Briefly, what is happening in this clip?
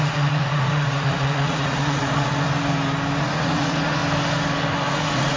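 Claas Jaguar self-propelled forage harvester chopping grass under load, with the tractor towing the silage wagon running alongside.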